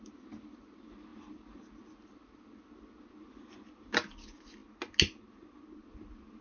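Two sharp clicks about a second apart: the trigger of a long-reach butane utility lighter being pressed to spark it, the flame catching. Between them only faint handling of wires and heat shrink tubing.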